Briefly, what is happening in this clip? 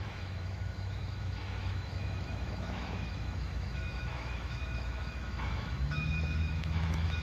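Steam locomotive approaching slowly.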